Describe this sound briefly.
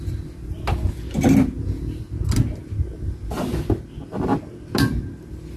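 Scattered light clicks and knocks from handling a CRT TV's neck board as it is pressed onto the picture tube's socket pins.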